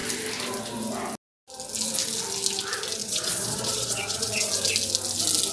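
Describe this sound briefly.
Water spraying from a garden hose onto soil and plants, a steady rushing hiss.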